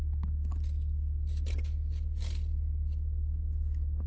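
A six-speed manual gear lever is pushed out of neutral into gear, with light clicks and two brief scrapes from the lever, its boot and a tape measure held against the knob. A steady low rumble runs underneath throughout.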